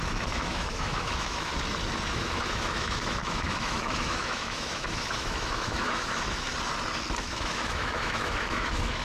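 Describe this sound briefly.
Mountain bike ridden along a dirt trail: a steady rush of wind buffeting the handlebar-mounted microphone, mixed with tyre noise on the dirt and scattered knocks and rattles from the bike over bumps.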